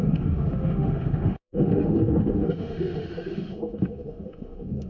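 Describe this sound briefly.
Scuba diver breathing through a regulator underwater.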